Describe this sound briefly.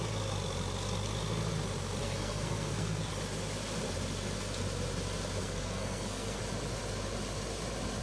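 Kubota M6040S tractor's four-cylinder diesel engine running steadily while it drives a rotary tiller through flooded paddy mud.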